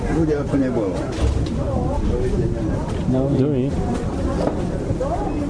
vendor explaining how times and people are changing around the marketplace